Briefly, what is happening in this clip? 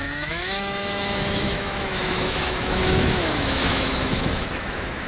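Onboard sound of a Bixler 2 foam RC glider in flight: its electric motor and pusher propeller running at a steady pitch, with wind rushing over the airframe.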